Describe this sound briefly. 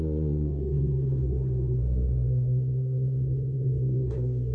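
Toyota Soarer's engine idling steadily, heard at its single round tailpipe.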